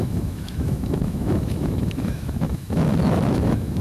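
Wind buffeting a camera microphone, a low uneven rumble, with a few faint knocks.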